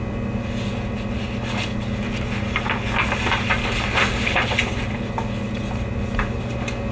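Sheets of paper rustling and tapping as they are shuffled and turned over on a wooden table, a cluster of short crisp rustles in the middle with the sharpest just after four and a half seconds. A steady low hum runs underneath.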